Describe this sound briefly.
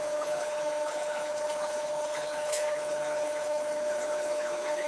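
Steady machine hum made of constant tones over a faint hiss.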